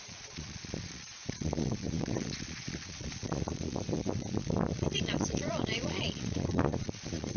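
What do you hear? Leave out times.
Gusty wind buffeting the microphone, a rough noise that rises and falls.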